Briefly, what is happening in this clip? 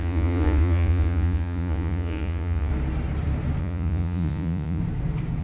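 Truck engine running with a steady low rumble while creeping through slow street traffic.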